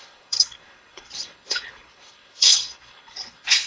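Computer keyboard keystrokes: about seven separate key taps at an uneven, unhurried pace, the loudest about two and a half seconds in.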